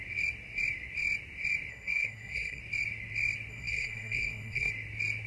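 Cricket chirping, a short regular chirp about two and a half times a second, over a faint steady low hum.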